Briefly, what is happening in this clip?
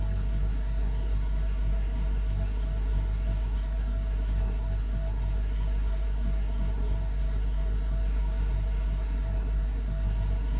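Steady electrical mains hum: a low drone with a stack of higher overtones, unchanging, with no other sound.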